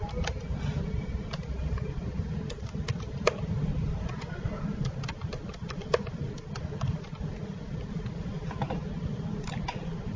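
Computer keyboard typing: irregular key clicks over a steady low background rumble. Near the end there is a single mouse click, then a quick double-click.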